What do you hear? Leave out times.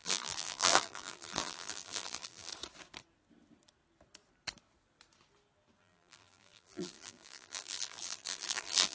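Foil Donruss football-card packs being torn open and their wrappers crinkled, in several bursts of tearing and rustling with short quiet pauses between.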